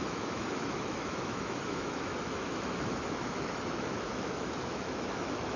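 Steady rushing of a muddy river in flood, its high brown water churning over rapids.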